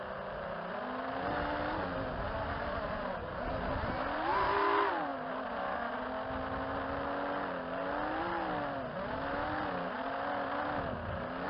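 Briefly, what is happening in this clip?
FPV racing quadcopter's 2206 2200kv brushless motors whining in flight, the pitch rising and falling constantly with the throttle.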